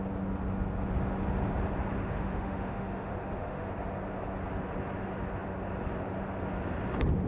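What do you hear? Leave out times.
Yamaha MT-09 SP's three-cylinder engine running at steady cruising revs under way, with wind noise on the microphone.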